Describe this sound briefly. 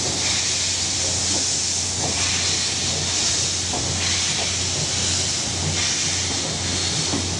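Steam locomotive and its train: a low steady hum.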